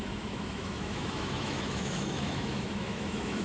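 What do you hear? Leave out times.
ETR 421 double-deck electric multiple unit moving slowly past at close range: a steady rumble of wheels on the rails under the whine of its electric traction drive.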